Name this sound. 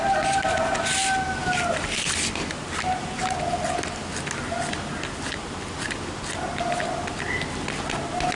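rooster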